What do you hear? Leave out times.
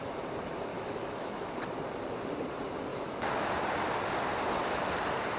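Steady rush of a mountain torrent's water over rocks and a small waterfall.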